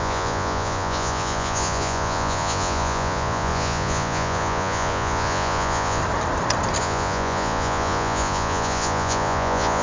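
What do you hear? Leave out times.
Squirrels scampering over dry leaf litter and wood chips: scattered light ticks and rustles of small feet over a steady outdoor hiss.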